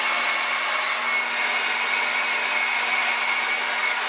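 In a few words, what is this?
table saw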